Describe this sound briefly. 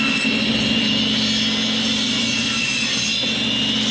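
Benchtop table saw running with a steady high whine while a fiberglass fireworks mortar tube is fed through to cut off its base.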